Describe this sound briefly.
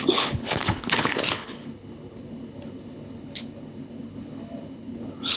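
Crinkling and rustling of a small plastic snack packet being handled and pulled at by hand, in short bursts.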